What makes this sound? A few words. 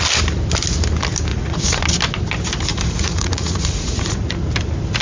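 paper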